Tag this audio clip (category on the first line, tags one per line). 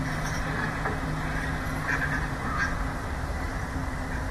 Soundscapes > Nature
alice-holt-forest
Dendrophone
field-recording
natural-soundscape
sound-installation
soundscape
phenological-recording
data-to-sound
raspberry-pi